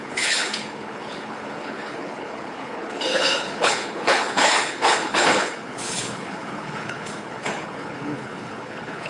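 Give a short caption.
Metal spoon clinking and scraping against a ceramic bowl as food is scooped up: a single clink.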